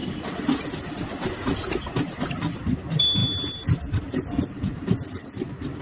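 Old ICF passenger coaches of the Okha–Rameswaram Express running on the track: a steady rumble of wheels and rails with irregular clicks and rattles.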